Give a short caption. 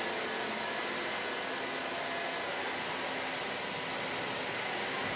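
Steady din of CNC machines running on a machine-shop floor: a continuous hiss with faint whining tones over it.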